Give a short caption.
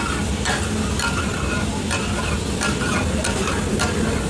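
Steel spatula blades clacking on a hot iron tawa as taka tak is chopped and stirred, over a steady loud sizzle of frying.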